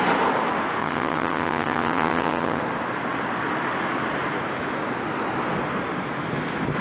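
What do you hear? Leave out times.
Street traffic beside a low-floor articulated tram running along its track: a steady low hum with road noise from passing cars.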